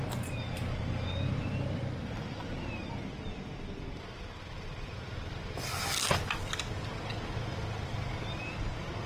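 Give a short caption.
A car tyre rolling over and crushing small objects one after another, over the low sound of the car's engine.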